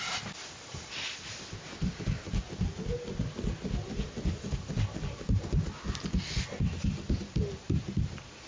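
Soft, irregular low thumps as fingers press and crimp a round of qadmal dough against a metal tray, several a second, with a sharp clack near the end.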